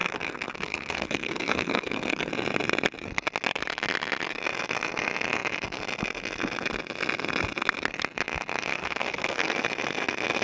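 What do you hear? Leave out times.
Ground fountain fireworks burning.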